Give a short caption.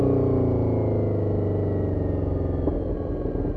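Aprilia Shiver 750's stock 90-degree V-twin heard onboard while riding, its revs rising and falling with several brief breaks at gear changes.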